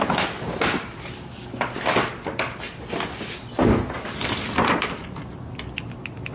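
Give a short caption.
Brown paper shopping bag rustling and crinkling as it is handled and carried.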